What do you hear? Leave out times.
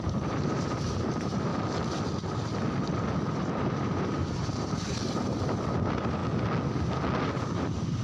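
Motorcycle being ridden, its engine and road noise running steadily, with wind rushing over the microphone.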